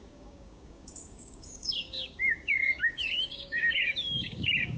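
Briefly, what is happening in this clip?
Small birds chirping and twittering in quick runs of calls and trills.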